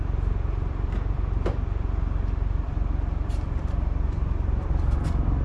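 Scattered light clicks and knocks of a Nissan Patrol Y62 headlight assembly being worked out of the front end, over a steady low rumble.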